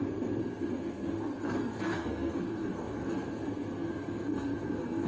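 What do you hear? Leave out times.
Passenger train running, heard from on board: a steady rumble of wheels on rail.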